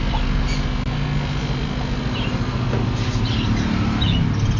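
Steady low rumble of passing road traffic, with a few short high chirps from caged birds.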